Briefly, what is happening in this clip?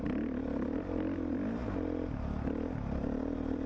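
Honda CRF four-stroke dirt bike engine running under the rider, its pitch rising and falling with the throttle.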